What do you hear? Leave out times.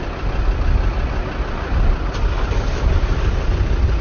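Car doors being worked on a Land Rover Discovery 2.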